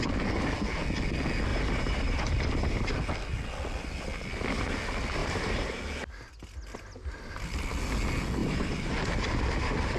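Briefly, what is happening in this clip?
Specialized Stumpjumper Evo mountain bike descending a rough dirt downhill trail: wind buffets the camera microphone while tyres rumble and the frame and chain rattle over roots and ruts, with many short knocks.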